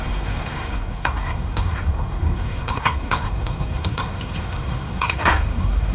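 Water boiling in a pot on a gas burner, with a steady bubbling hiss. From about a second in, a ceramic bowl gives about ten light clinks and taps against the pot as sauce is poured and shaken out of it. The loudest clinks come near the end.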